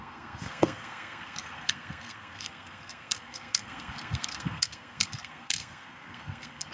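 Small die-cast toy cars handled on a hard table: irregular sharp clicks and taps as they are picked up and set down, over a steady background hiss.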